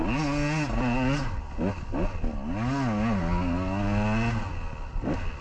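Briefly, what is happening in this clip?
KTM 150 two-stroke dirt bike engine being ridden hard, revving up and falling back over and over as the throttle is worked.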